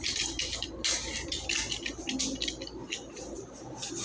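Leaves and flower stems being handled and trimmed: a run of short, crisp rustles and clicks, several a second, the sharpest about a second in.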